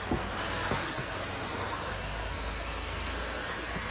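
A car door handle pulled and the door unlatching with two sharp clicks, about a third of a second and about a second in, over a steady hiss of rain and wet-road traffic.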